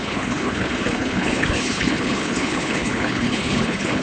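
A drink poured from a can in a long thin stream into a tall glass, splashing steadily as the glass fills.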